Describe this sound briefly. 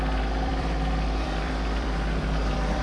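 Kioti CK2610 compact tractor's three-cylinder diesel engine running steadily as the tractor drives and manoeuvres with its box blade.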